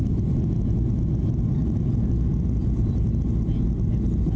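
Steady low cabin rumble of a Boeing 737-800 on final approach with its flaps extended: airflow and the CFM56-7B turbofan engines heard from inside the passenger cabin.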